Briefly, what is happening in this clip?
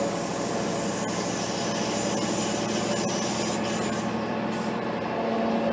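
A Class 185 diesel multiple unit on the move, heard from inside the carriage: the underfloor Cummins diesel engine drones steadily over the rumble of the wheels on the rail.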